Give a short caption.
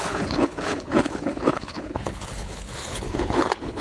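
Shaved ice being bitten and chewed, close to the microphone: a dense run of crisp, crackly crunches.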